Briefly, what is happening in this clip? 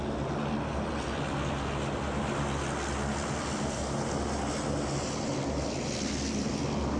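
Propeller aircraft engine running steadily.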